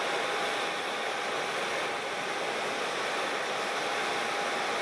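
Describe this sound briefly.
ATR 72-600 turboprop airliner's Pratt & Whitney PW127 engines and propellers running as it lands and rolls out.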